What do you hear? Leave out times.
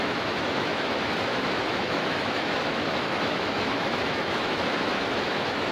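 Heavy rain falling in a steady, even downpour, a dense hiss with no single drops or thunder standing out.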